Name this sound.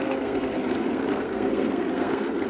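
snowmobile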